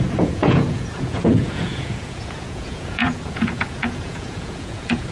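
Handling sounds of an RJ45 Ethernet plug being fitted into the port of an outdoor Wi-Fi access point: a few soft rustles and bumps at first, then a handful of short, sharp plastic clicks and taps, the loudest about three seconds in and again near the end.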